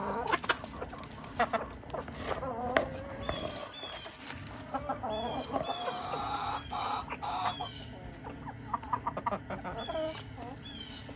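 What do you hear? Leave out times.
Asil chickens clucking and calling as they peck at food.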